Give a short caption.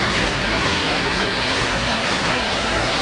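Steady rushing and splashing of water in an indoor swimming pool as a swimmer swims freestyle through it.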